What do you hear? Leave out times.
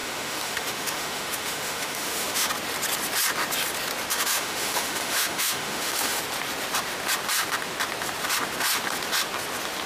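Paper of an eight-sheet origami transforming shuriken rustling and scraping in the hands as it is pushed from a star into a ring and back, in short irregular bursts.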